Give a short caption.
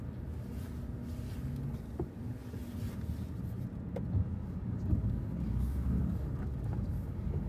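A car engine running with road rumble as the car drives along, with a few light knocks.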